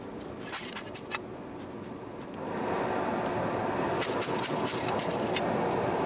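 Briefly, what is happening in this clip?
Coal being shovelled and scraped onto a forge fire.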